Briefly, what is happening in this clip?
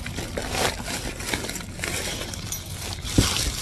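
Plastic grocery bags rustling and knocking as bags of groceries are set down in a car, with a string of separate thuds.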